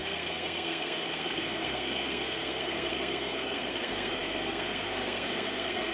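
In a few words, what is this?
food processor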